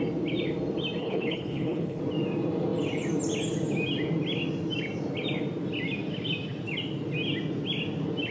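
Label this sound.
birds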